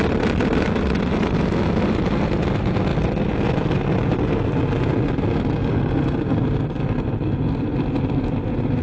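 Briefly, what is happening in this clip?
Ariane 5 rocket at liftoff, its Vulcain main engine and two solid rocket boosters burning: a steady, deep roar.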